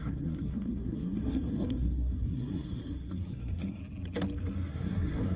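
Riding noise of an e-bike recorded on a bike-mounted action camera: a loud, steady low rumble from wind on the microphone and the tyres rolling. There is one sharp knock about four seconds in, and faint rising whines near the end.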